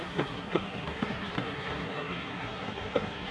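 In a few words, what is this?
steam train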